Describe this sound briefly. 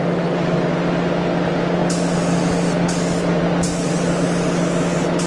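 Gravity-feed paint spray gun hissing in short passes as the trigger is pulled and released, about a dozen times in two spells, over a steady motor hum.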